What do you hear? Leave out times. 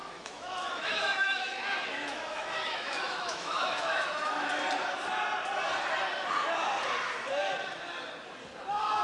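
Voices shouting and talking in a large, echoing sports hall, with a few sharp thuds from wrestlers' bodies on the mat.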